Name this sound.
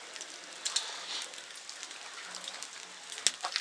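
bird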